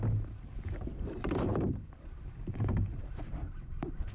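Choppy water slapping against an aluminium boat's hull in swells every second or so, with wind on the microphone and a sharp knock about three and a half seconds in.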